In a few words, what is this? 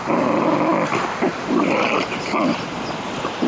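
dog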